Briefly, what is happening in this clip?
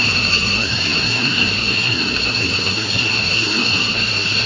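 Twin-engine F-15 Eagle jet fighters idling on the ground.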